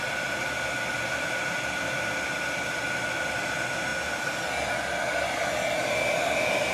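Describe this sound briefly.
A craft heat gun switched on and running steadily: a constant rush of blown air with a faint whine. It is drying crackle paint on a glass plate, and the heat makes the finish crack.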